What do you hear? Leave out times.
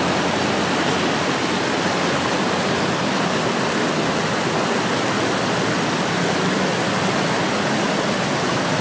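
Floodwater rushing across a paved street in a steady, unbroken rush of moving water.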